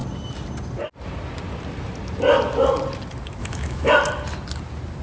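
Pet raccoon making a few short calls, three of them spread over several seconds.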